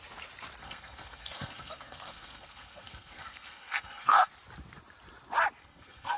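Dogs barking in play: one loud short bark about four seconds in, then two shorter, quieter barks over the next two seconds.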